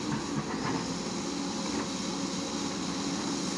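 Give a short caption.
JCB tracked excavator's diesel engine running steadily under digging load, with scattered clanks and knocks as the bucket works into broken rock.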